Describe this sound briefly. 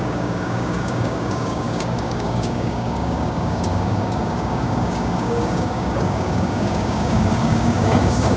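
Hong Kong MTR M-Train heard from inside the carriage as it pulls out of a station and gathers speed: a motor whine slowly rises in pitch over the rumble of the running gear, which grows louder, with a few sharp clicks from the track.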